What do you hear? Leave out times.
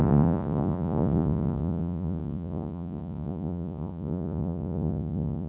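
A close thunderclap.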